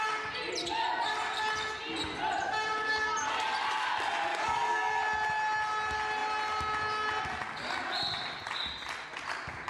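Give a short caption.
A basketball is dribbled and bounced on a sports-hall floor during play, with voices shouting in the reverberant hall.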